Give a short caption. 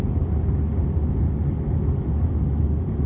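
Airbus A320 cabin noise in the climb after takeoff: a steady low drone of the engines and airflow, heard from inside the passenger cabin.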